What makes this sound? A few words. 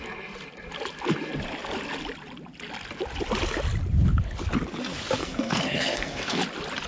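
fish splashing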